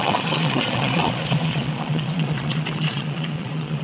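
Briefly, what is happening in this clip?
SANY SY225 hydraulic excavator's diesel engine running under load as its bucket digs into blasted rock, with clattering and scraping of stone.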